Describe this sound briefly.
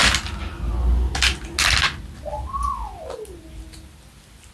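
Boiled crayfish shells cracking and crackling as they are pulled apart by hand: a run of sharp snaps.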